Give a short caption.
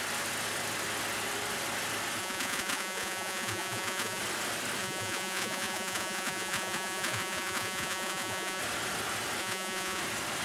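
Brenta CD horizontal bandsaw mill running and its band blade sawing lengthwise through a log: a steady, loud machine hum under a dense hiss of cutting.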